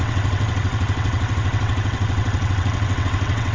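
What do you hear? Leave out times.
Husqvarna Rider 1200 riding mower's engine running steadily at idle.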